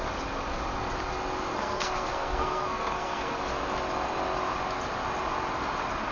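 Tram in motion: a steady whine of several held tones over a low rumble from the wheels on the rails, with one sharp click about two seconds in.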